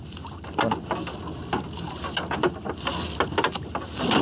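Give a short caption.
Irregular knocks and clatter on a small fishing boat while the fishing net is hauled aboard, over a steady hiss.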